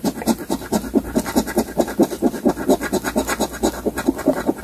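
A coin scratching the coating off a scratch-off lottery ticket in faint, quick, even strokes, about five a second.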